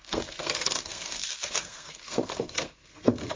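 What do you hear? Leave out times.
Kitchen tap running into a stainless-steel sink while sticky bread dough is washed off the hands.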